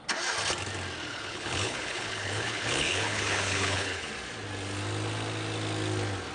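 A small car's engine starting about half a second in, then running with its pitch rising and falling as the car pulls away. Two sharp knocks just before, like a car door shutting.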